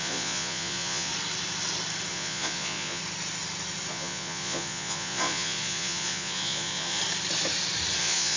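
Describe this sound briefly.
Chicken breast slices sizzling in ghee in a stainless steel frying pan over a low flame: a steady, gentle hiss. A few sharp ticks come from the metal spatula against the pan as the pieces are turned.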